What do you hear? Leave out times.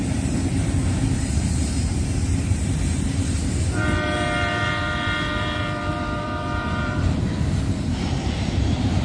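Union Pacific double-stack container train rolling past with a steady low rumble of wheels on rail.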